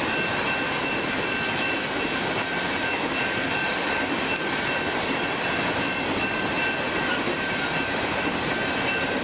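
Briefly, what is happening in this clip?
Empty coal train cars rolling past close by: a steady, loud rush and rumble of steel wheels on the rails, with a steady high-pitched tone throughout.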